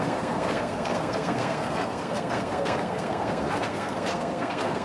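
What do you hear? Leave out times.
Narrow-gauge passenger carriage running along the track behind a steam locomotive, heard from on board: a steady rumble of wheels with clickety-clack over the rail joints.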